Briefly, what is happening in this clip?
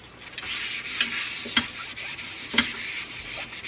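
Wooden chopsticks beating eggs in a glass bowl.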